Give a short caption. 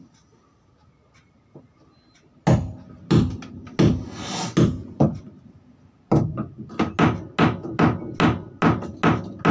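Hammering from building work next door.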